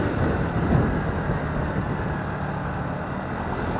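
Motorbike engine running steadily while riding along a street, with wind noise on the microphone and a low road rumble.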